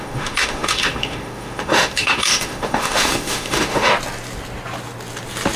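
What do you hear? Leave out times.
Opening and handling a trading-card mega box and its packs.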